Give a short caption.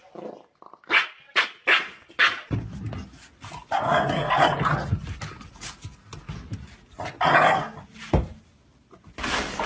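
A dog barking.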